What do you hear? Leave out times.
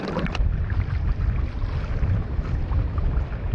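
Water splashing and sloshing as swim fins kick at the surface beside an inner-tube float, in irregular surges, with wind buffeting the microphone.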